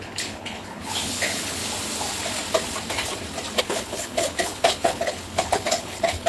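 Chopped vegetables tipped from a steel plate into hot oil in a wok, setting off a steady sizzle about a second in. A metal spoon scrapes and taps against the steel plate, with quick repeated taps in the second half.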